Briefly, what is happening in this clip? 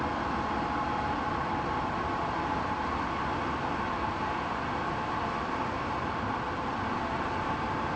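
Santiago Metro NS16 train running between stations, heard from inside the driver's cab: a steady, even running noise with a steady whine.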